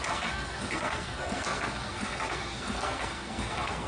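Demtec EVO potting machine and its pot conveyor running: a steady mechanical hum with frequent irregular clacks and clatters, about two or three a second.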